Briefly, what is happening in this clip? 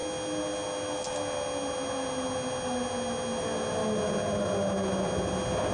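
Electric tram approaching on its tracks, growing louder. A motor whine sinks slowly in pitch over a steady electrical hum made of several constant tones.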